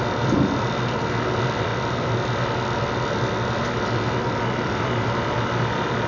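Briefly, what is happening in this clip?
Electric cut-off tool with an abrasive wheel running steadily.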